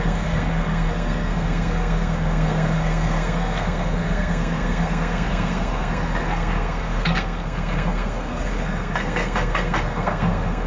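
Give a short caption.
Volvo crawler excavator's diesel engine running steadily as the machine swings and works its hydraulics.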